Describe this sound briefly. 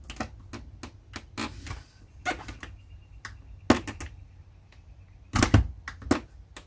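Irregular plastic clicks and snaps from a Ford F350 Super Duty fuse box housing being separated and lifted apart, its clips letting go.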